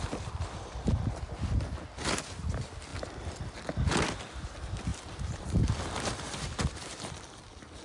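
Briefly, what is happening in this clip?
Footsteps and rustling through grass.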